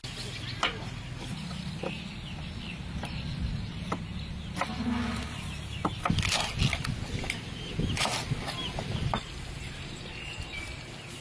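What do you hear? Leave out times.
Kitchen knife chopping and slicing Chinese kale leaves and stems on a wooden cutting board: irregular sharp knocks of the blade hitting the board.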